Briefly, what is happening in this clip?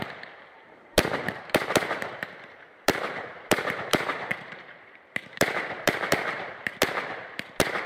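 Aerial fireworks display.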